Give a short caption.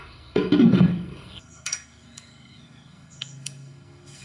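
Pan and kitchen utensils clattering.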